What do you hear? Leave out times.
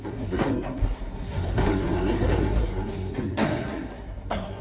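Automatic sliding doors of a passenger lift opening.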